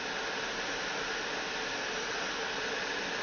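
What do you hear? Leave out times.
Electric heat gun running steadily, blowing hot air onto heat-shrink tubing to shrink it over a soldered wire splice.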